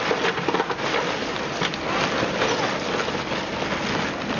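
Wood charcoal poured from a paper sack into a metal grill firebox, the lumps clattering and rattling in a dense stream of small knocks, over the sizzle of meat on the grill.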